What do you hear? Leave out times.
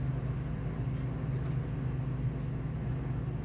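Steady low drone of a V/Line diesel train standing at a platform, heard from inside the carriage.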